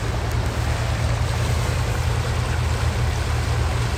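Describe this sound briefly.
Steady rush of a high, flowing river, with a low steady hum underneath.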